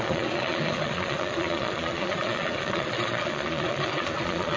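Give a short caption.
Pot of chicken and vermicelli soup simmering uncovered on a stove: a steady hiss with light bubbling, over a faint steady hum.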